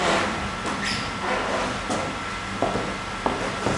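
Clothing rustling and shuffling as a person gets up from sitting on the floor, in several short swishes. Then three light knocks or footsteps near the end.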